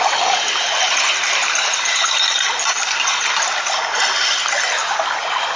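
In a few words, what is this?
fish splashing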